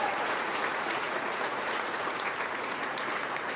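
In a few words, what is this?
applause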